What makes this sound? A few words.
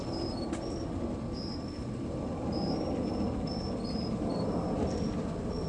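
crickets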